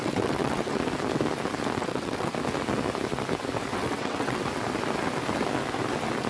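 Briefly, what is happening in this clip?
Rain falling steadily on flooded rice paddies and the surrounding trees and grass, an even, dense hiss with no let-up.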